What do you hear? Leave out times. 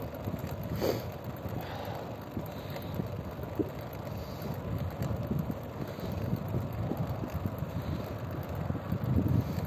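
A vehicle on the move.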